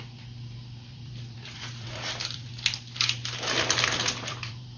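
Plastic wrapper crinkling and rustling in spurts, loudest from about two to four and a half seconds in, over a steady low hum.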